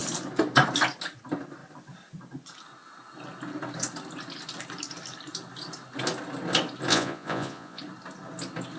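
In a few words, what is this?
water tap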